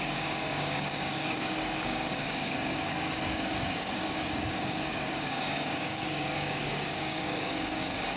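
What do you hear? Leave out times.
Glassworking torch running with a steady hiss and a steady mechanical hum underneath, while glass is heated in its flame.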